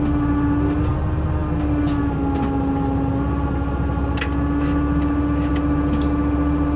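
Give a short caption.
Cummins ISL straight-six diesel driving a New Flyer Xcelsior XD60 articulated bus through an Allison B400R6 automatic: the engine pulls strongly with a whine whose pitch rises and falls.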